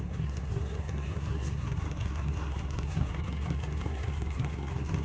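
Warmed-up Ford 2000 tractor engine idling steadily.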